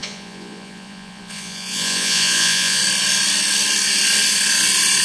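Wood lathe running with a steady motor hum while a tool works the spinning walnut plate blank. The tool's loud hiss on the wood stops at the start, with a small click just after, then builds back in about two seconds in and holds until the very end.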